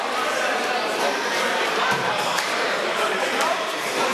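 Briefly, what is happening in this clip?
Several men talking and calling out in a large hall, with an irregular handful of sharp smacks of a handball off the wall and hands during play.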